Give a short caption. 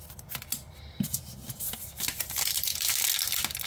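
A foil trading-card booster pack being torn open.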